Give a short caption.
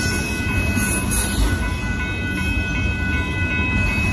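Freight train of autorack cars rolling steadily past a grade crossing: a continuous low rumble of wheels on rail, with thin high-pitched tones held over it throughout.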